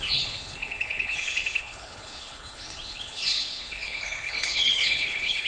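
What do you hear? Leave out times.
Wild birds calling in rainforest.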